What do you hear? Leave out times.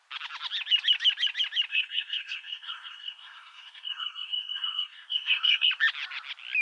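Little ringed plover calling.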